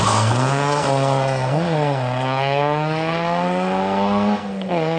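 Small hatchback rally car's engine revving hard through a hairpin and accelerating away. Its pitch dips at first and gives a quick blip about two seconds in, then climbs steadily until a gear change drops it shortly before the end, after which it climbs again.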